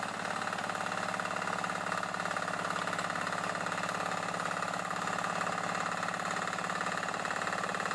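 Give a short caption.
Acecowboy 186 walking tractor's single-cylinder diesel engine running steadily, driving a rotary plough through soil.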